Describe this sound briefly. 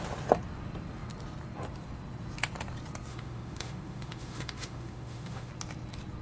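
Tissue paper and clear plastic wrapping crinkling and rustling in the hands, with small sharp clicks and taps of cardboard and plastic parts, over a steady low hum.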